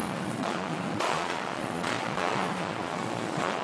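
Hand-held correfoc firework fountains spraying sparks with a loud, steady hiss, broken by a couple of sharp cracks about one and two seconds in.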